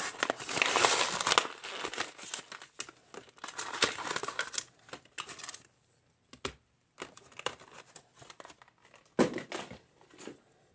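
Plastic blister packaging of a Johnny Lightning toy car being crinkled and torn open by hand, in long crackling stretches. Later there are scattered clicks and short rustles as the car is worked free.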